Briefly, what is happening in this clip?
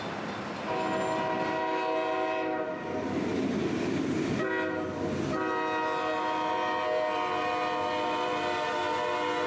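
Diesel freight locomotive's air horn sounding a chord in a series of long and short blasts, over the steady rumble and clatter of freight cars rolling on the rails.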